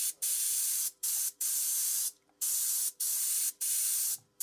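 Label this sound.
airbrush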